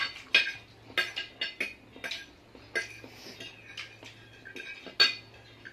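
Metal forks clinking and scraping against a ceramic plate of noodles: a dozen or so short, irregularly spaced clinks.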